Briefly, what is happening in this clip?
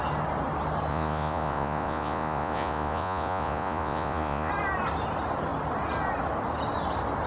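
Bush ambience: many small birds chirping and twittering on and off over a steady background rush.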